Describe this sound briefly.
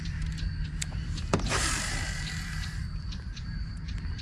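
Outdoor marsh ambience: birds calling over and over with short high chirps, over a steady low wind rumble.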